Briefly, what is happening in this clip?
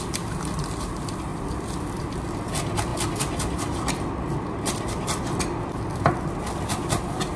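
Broad-bladed kitchen knife chopping green onions on a plastic cutting board: a run of quick, irregular taps of the blade against the board, over a steady low background hum.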